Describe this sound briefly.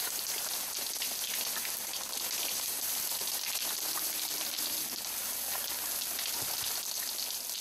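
Fine water spray pattering on a horse's wet head and neck.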